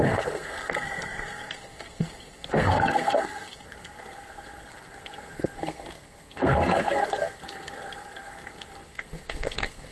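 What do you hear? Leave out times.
Muffled underwater water noise picked up by a submerged action camera: a faint hiss with scattered small ticks.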